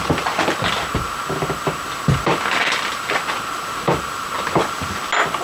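Several light metallic clinks and knocks as a metal round bar and tools are handled on a milling machine's steel table, the loudest about five seconds in, over a steady hum.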